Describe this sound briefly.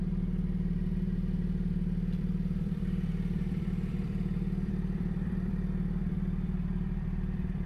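Porsche 718 Cayman GT4's 4.0-litre naturally aspirated flat-six idling steadily through an Akrapovic link pipe and Evolution exhaust.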